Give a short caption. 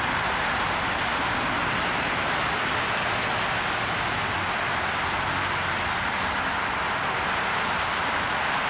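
Steady rush of road traffic on a busy parkway, unbroken throughout.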